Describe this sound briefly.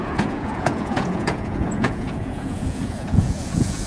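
Exmoor-built 2-6-2T 15-inch gauge steam locomotive working light engine on rails.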